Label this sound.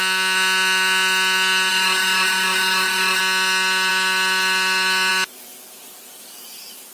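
electric hum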